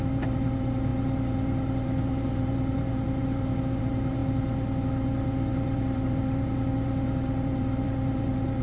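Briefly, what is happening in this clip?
A diesel engine running at a constant speed, a steady drone that does not change.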